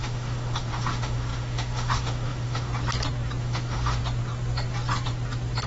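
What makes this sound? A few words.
ticking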